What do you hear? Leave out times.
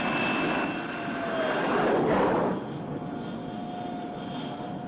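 Jet engine of a T-2 Buckeye trainer on a carrier landing: a steady loud rush with a thin high whine.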